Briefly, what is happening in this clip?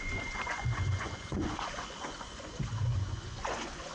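Wooden shikara being paddled along: water swishing and lapping at the hull.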